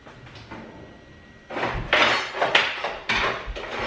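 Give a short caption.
Kitchen cutlery drawer pulled open and metal utensils clattering as they are rummaged through to pick out a wooden spoon.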